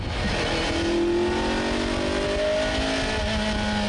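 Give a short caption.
Ferrari 308 GTB's transversely mounted, carburetted V8 through a free-flowing exhaust, accelerating hard with the revs climbing.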